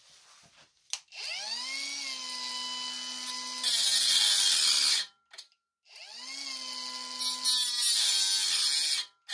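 Small cordless angle grinder spinning up to a steady whine, then biting into a metal bar clamped in a vise with a loud hissing grind that stops after about a second. It spins up again about five and a half seconds in and grinds a second time, its pitch sagging under the load, with a last short burst near the end.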